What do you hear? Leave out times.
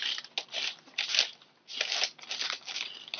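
Crinkly cereal bag being handled and pulled at by hand, rustling in irregular bursts.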